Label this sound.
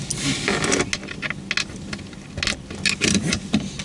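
screw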